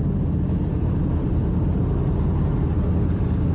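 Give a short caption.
Race car engine running at speed.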